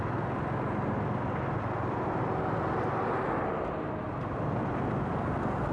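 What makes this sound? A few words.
road vehicle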